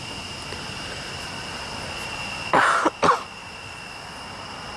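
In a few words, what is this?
cough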